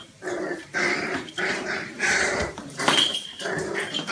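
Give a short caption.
Five-and-a-half-week-old Grand Basset Griffon Vendéen puppies at play, making many short growls and whines.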